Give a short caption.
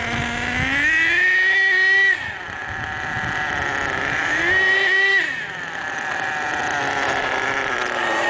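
HPI Savage X's F4.6 nitro engine revving up and down in repeated throttle bursts as the truck drives around.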